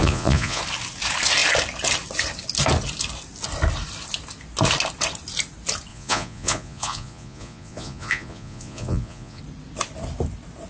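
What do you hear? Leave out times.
Pieces of radish, napa cabbage and green onion being stirred and lifted in the brine of nabak water kimchi.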